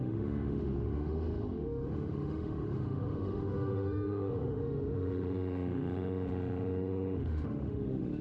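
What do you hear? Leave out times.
Pit bike's small single-cylinder four-stroke engine running at low trail speed, its revs rising and falling again and again, with a side-by-side's engine running just ahead.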